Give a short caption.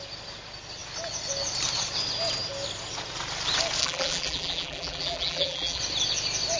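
Birds singing: songbirds chirp and trill high up over a low call repeated steadily through the whole stretch.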